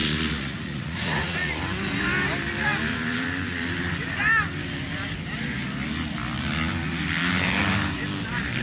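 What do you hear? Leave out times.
Motocross dirt bike engines revving up and down through the gears as the bikes ride past, the pitch rising and falling again and again.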